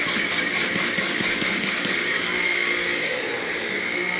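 Countertop blender running steadily, grinding hot toasted sesame seeds and sea salt into a dry powder, with a steady high whine.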